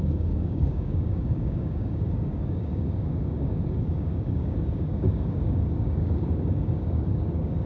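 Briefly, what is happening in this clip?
Jet airliner cabin noise heard over the wing during takeoff.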